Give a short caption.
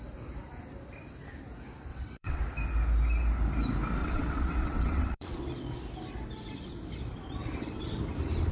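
Outdoor garden ambience.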